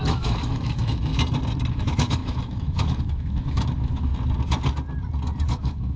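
Roller coaster car running along its steel track: a steady low rumble with fast, irregular rattling and clacking.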